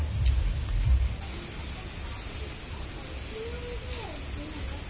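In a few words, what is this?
insect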